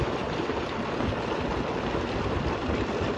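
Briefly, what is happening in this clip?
Water gushing and churning into a concrete irrigation tank, a steady rushing noise like heavy rain.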